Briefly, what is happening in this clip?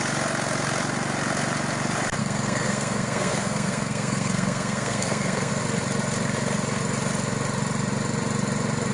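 Small petrol engine running steadily, driving a chaff cutter that shreds plant stalks and leaves as they are fed into it.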